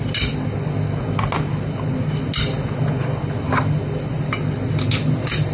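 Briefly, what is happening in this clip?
Chef's knife cutting broccoli into florets.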